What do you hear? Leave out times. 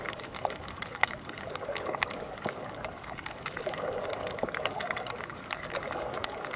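Shallow water moving over a sandy bottom, heard underwater.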